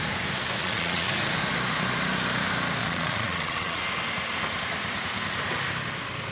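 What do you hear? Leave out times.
Steady engine noise from the mobile crane and from motorcycle traffic.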